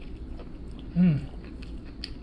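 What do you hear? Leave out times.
Close-up crunching and chewing of crispy beer-battered fried cod.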